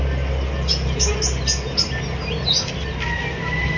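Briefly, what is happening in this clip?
Birds chirping.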